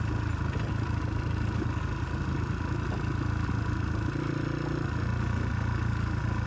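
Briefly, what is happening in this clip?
Motorcycle engine running steadily while riding.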